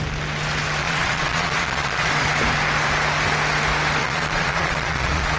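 A large crowd applauding, a steady even clatter of many hands that holds for the whole pause in the speech.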